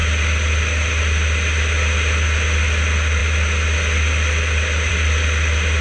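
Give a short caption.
Yak-52's nine-cylinder radial engine and propeller droning steadily in flight, with air rushing past the wing-mounted camera.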